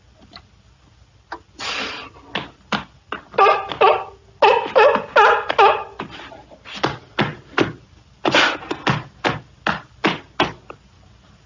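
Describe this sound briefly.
Seal calling.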